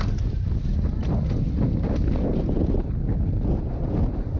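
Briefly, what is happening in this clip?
Heavy wind rumble on a helmet-mounted camera's microphone as a downhill mountain bike descends at speed, with clattering from the bike over rough grass.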